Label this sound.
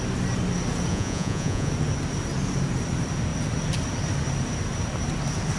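engine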